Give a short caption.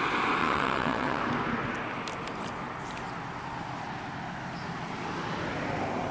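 Road traffic: cars passing one after another on a road beside the railway tracks, each swelling and fading.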